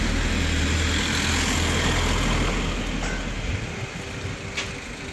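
Motor vehicle engine running close by, a steady low rumble that fades away about three and a half seconds in.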